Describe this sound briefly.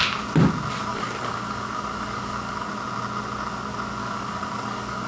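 A book-style CD case set down on a wooden floor: a light tap.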